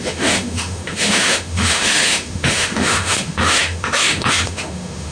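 Chalk scratching on a chalkboard as a line is drawn: a series of short rasping strokes of different lengths, with a sharp tick about four and a half seconds in.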